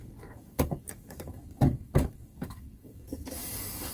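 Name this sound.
cordless drill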